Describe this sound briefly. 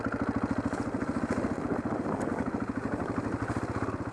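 Enduro dirt bike engine running at low revs with a steady, evenly pulsing firing note.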